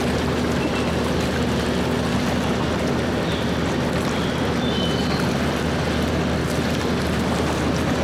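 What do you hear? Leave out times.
Motorboat underway at a steady pace: the engine drones evenly under a constant wash of water rushing along the hull.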